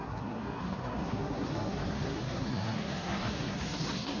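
KAMAZ-6282 electric bus pulling in close to a stop, with tyre and running noise. A steady low hum sets in about halfway, and a hiss of air builds near the end.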